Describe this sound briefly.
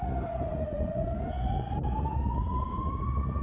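Emergency vehicle siren wailing.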